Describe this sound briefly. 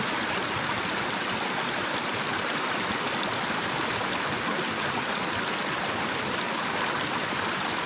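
Small, shallow natural stream running over a little cascade: a steady rush of water with no breaks.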